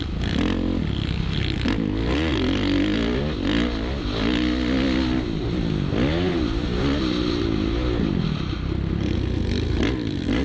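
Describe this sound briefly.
Motocross bike engine revving hard and falling back over and over as the rider accelerates, shifts and brakes, heard from a helmet-mounted camera with scattered clatter and knocks over the top.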